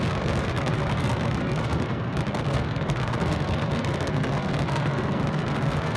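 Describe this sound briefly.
A mascletà.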